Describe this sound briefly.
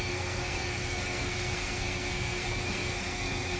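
Steady mechanical hum made up of several constant tones, like ventilation or machinery running. A few sharp clicks stand out over it.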